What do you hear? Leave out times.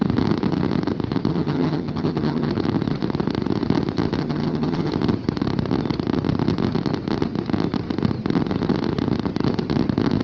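Fireworks barrage firing without a break: a dense, unbroken stream of crackling and popping bursts over a constant low rumble.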